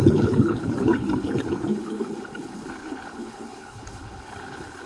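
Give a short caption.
Scuba diver breathing through a regulator underwater.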